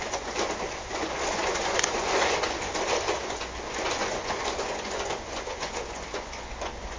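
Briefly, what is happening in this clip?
Heavy thunderstorm rain from a squall line falling steadily, with a dense spatter of drops hitting nearby surfaces.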